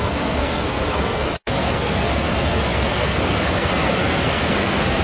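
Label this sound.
rushing noise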